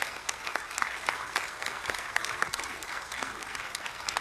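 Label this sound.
applause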